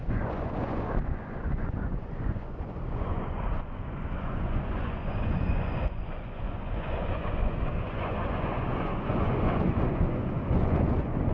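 Jet noise from the Red Arrows' BAE Hawk T1 jets passing overhead in formation, building from about three and a half seconds in, mixed with wind buffeting on the microphone.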